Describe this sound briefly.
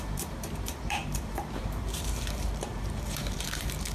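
Kitchen knife chopping fresh culantro and herbs on a thick round wooden chopping block: a quick, uneven run of knife strikes on the wood, with a few louder knocks.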